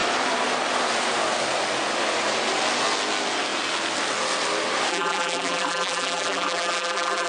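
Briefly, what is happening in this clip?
A pack of hobby stock race cars runs at speed on a dirt oval, a steady blend of many engines, their pitch rising and falling as the cars pass.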